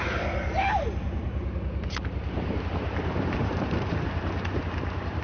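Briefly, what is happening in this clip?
Rushing wind buffeting the microphone over rumbling road noise while moving fast down a paved road, a loud, evenly pulsing low rumble.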